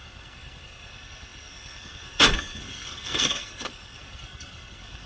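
Motorcycle running at low speed in slow traffic, a steady low rumble. A sharp bang about two and a half seconds in, then a second, rougher noise about a second later.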